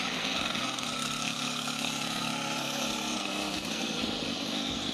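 Small 49cc two-stroke mini dirt bike engine running steadily as the bike pulls away, its tone thinning after about four seconds.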